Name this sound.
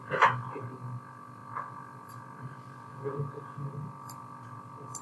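computer mouse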